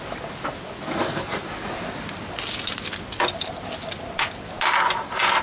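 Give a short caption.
Handling noise of a hand-carried camera.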